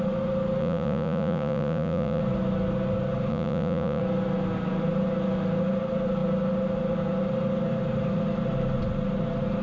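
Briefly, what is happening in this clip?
Tractor-driven vertical-auger feed mixer wagon running steadily, its auger mixing a load of forage. A constant engine drone with one steady whine held over it.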